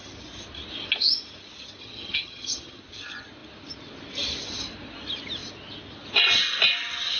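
Spiced masala frying in oil in a pressure cooker, sizzling, with a steel spoon stirring and scraping against the pot at first; the sizzle grows much louder near the end. A few short, high, rising chirps sound over it.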